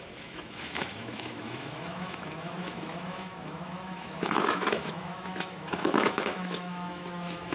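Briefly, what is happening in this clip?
Plastic mailing bag, packing tape and bubble wrap crinkling and tearing as a parcel is unwrapped by hand.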